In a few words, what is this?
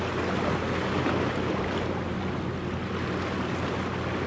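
ship engine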